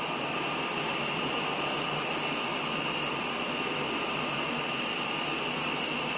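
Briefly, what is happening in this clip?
Aquarium aeration running: a loud, steady hiss with no breaks, strongest in a high band, from the air supply bubbling through the live-fish tanks.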